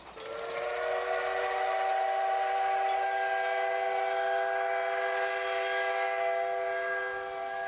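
Steam locomotive C12 66's whistle blowing one long blast of about eight seconds, several tones sounding together, sliding up in pitch as it opens and then held steady. It cuts off suddenly near the end.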